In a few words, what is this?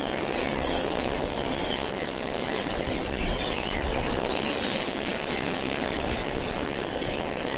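bird flock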